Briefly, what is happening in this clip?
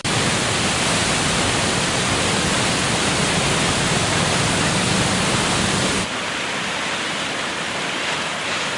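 Rushing floodwater: a swollen, muddy river in spate making a steady roar of noise.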